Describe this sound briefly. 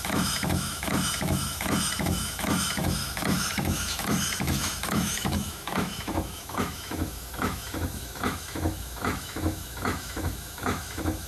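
Stuart beam model steam engine running at a slow, steady speed.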